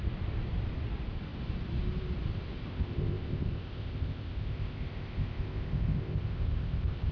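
Wind buffeting a camera microphone in paraglider flight: a loud, steady, low rush that swells and eases in gusts, with a faint wavering tone underneath a few times.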